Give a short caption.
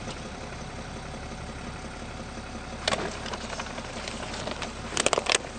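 A car tyre rolling slowly over small plastic objects on paving stones and crushing them, in several bouts of sharp cracking and crackling.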